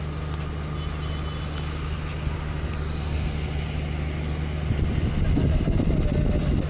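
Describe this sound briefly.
A stationary train's diesel engine idling with a steady low hum.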